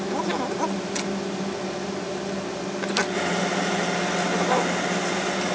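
A tailor's steam iron pressing a wool suit jacket's hem: a knock about three seconds in, then a steady steam hiss, over a low steady hum.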